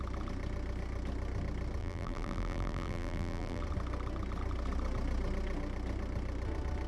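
Heavy truck engine running steadily with a low rumble, the engine sound for the dump truck driving in; it cuts out near the end.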